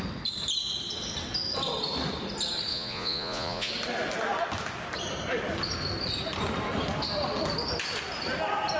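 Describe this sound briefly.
Live basketball game sound in a gym: a ball bouncing on the court floor amid players' and spectators' voices, echoing in the large hall.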